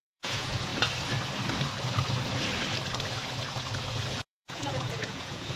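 Thick pork caldereta sauce simmering in a pan, bubbles popping as small ticks over a steady low hum. The sound cuts out for a moment twice.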